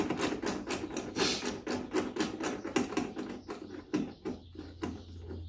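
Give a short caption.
Hand ratchet wrench clicking in quick runs as a socket turns a bolt.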